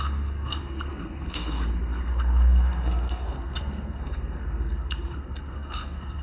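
Close-miked chewing of raw leafy greens wrapped around fish chili dip, with irregular sharp crunches and mouth clicks, over a steady low hum.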